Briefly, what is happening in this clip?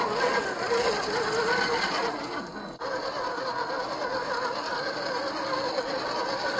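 Brushed 540 45T electric motor and gear train of a 1/10 scale RC rock crawler whining as it climbs rocks and mud. The pitch wavers up and down with throttle and load, with brief dips where the motor eases off.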